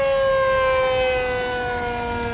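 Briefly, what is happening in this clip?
Radio-controlled model plane's motor and propeller whining overhead.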